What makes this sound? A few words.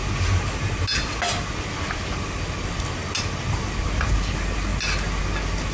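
spoon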